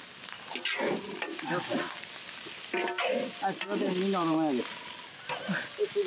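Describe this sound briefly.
Long metal spatula scraping and turning rice in a large iron karahi over a fire, with the rice sizzling as it fries. Repeated sharp metal-on-metal scrapes and knocks against the pan.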